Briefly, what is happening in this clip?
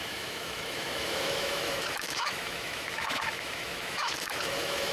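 Car tyre rolling over and crushing brittle and plastic objects, such as dry noodles and plastic toys, one after another: about six separate bursts of crunching and cracking.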